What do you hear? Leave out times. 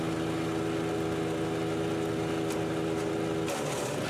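DK2 Power OPC506 wood chipper's Kohler engine running steadily at speed.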